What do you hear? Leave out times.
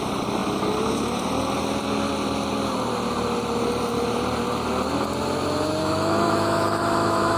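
Small engine of a rice threshing machine running steadily, its pitch wavering up and down as it takes load.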